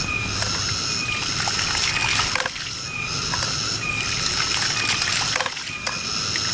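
Water spurting and hissing out of the open brass waste valves of a hydraulic ram pump, with a sharp clack as a valve slams shut about two and a half seconds in and again about three seconds later. The pump is being primed by hand until it cycles on its own.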